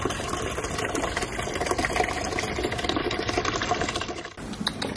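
A thin stream of water running from a water tank's tap into a plastic bucket, a fast, even patter that drops away about four and a half seconds in.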